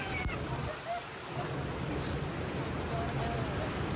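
Churning water rushing around a round river-rapids raft boat, a steady rush. There is one sharp knock about half a second in.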